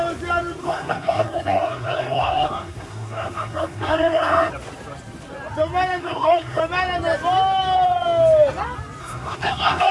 maeché de saint paul traveling sonore
vendredi aprés midi dans le marché de saint paul de la réunion
St Paul, Reunion, 31 July